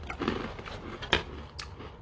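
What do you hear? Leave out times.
Mouth chewing a spoonful of Lucky Charms cereal with marshmallows in oat milk.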